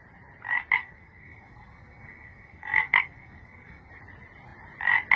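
Frog croaking: three double croaks, each two quick pulses, about two seconds apart. Under them runs a steady high-pitched background drone.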